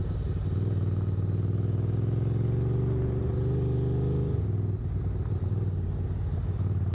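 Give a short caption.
Motorcycle engine running under way.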